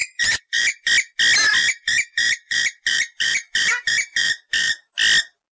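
Swamphen (mandar biru) giving a loud, rapid series of short harsh calls, about three a second, one a little longer in the middle, stopping shortly before the end. This is a breeding-season lure call.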